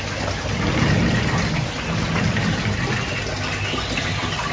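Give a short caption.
Water pouring steadily from pipes into a live king crab holding tank, a constant splashing rush.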